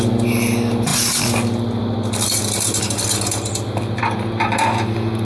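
Light metallic clicks and clatters from a stunt scooter handled on asphalt, a few scattered knocks over a steady low hum.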